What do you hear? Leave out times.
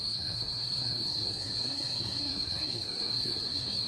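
Steady, high-pitched insect drone holding one unbroken tone.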